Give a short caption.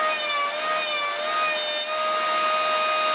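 Table saw cutting an MDF board as it is fed along the fence: a steady high whine over the hiss of the cut.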